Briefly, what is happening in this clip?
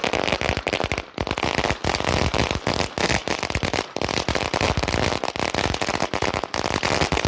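A long firecracker string (a 10,000-shot ladi) going off.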